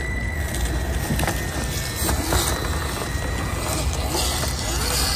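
Traxxas TRX-4M micro RC crawler climbing rocks: a faint steady electric motor and gear whine, with two sharp clicks about one and a half and two and a half seconds in, as the tyres and chassis knock on stone.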